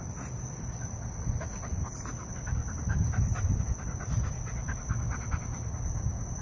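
Wolfdog and pit bull puppy play-wrestling, with dog panting and short rustling strokes throughout, over a steady high-pitched tone.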